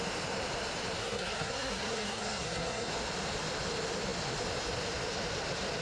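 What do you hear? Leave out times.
Dustless wet-abrasive blasting: the nozzle blasts water-mixed fine crushed glass against a brick wall, a loud steady hissing roar that does not let up. It is stripping hard cement-backed Sandtex masonry paint down to bare brick.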